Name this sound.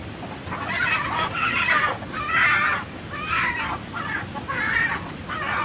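chicken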